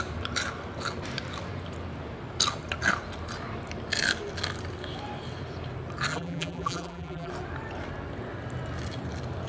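Close-up crunching as a person bites and chews crispy fried food, a handful of sharp, irregularly spaced crunches.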